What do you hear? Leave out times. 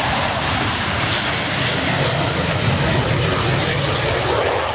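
Hawker Hunter jet taking off and climbing away at full power: a loud, steady jet roar with a deep rumble that builds as it lifts off.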